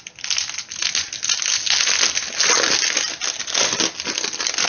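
Thin plastic packaging crinkling and crackling continuously as hands work open a clear bag of diamond-painting drill packets and pull the packets out.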